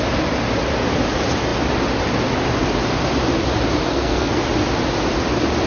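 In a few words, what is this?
stream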